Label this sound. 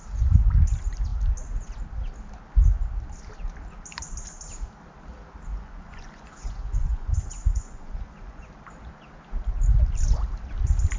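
birds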